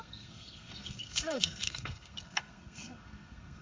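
Short voiced calls with a few sharp clinks around the middle, over a steady low rumble.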